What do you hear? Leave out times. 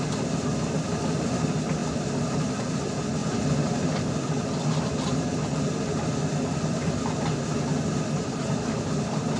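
Windmill's wooden gearing running: the spur wheel's cogs mesh with a wooden lantern pinion that drives a 10 kW generator, giving a loud, steady mechanical hum.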